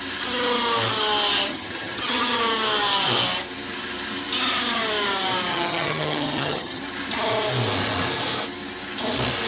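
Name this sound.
rotary carving tool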